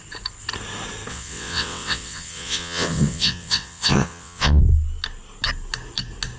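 Ratchet wrench clicking in quick strokes, about four clicks a second, as it works a tight drain plug loose on the rear end of an Oliver 1250 (Fiat 415) tractor. A heavy thump comes about four and a half seconds in.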